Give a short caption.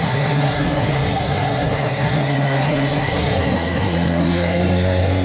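1972 Chevrolet Monte Carlo's V8 engine pulling under way.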